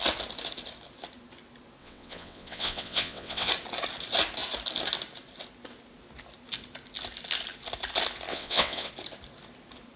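Trading-card pack wrappers crinkling and tearing as packs are opened and the cards handled, in three spells of crackling with short pauses between.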